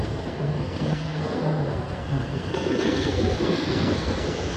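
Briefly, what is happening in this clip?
Small waves washing steadily onto a sandy shore, with wind rumbling on the microphone.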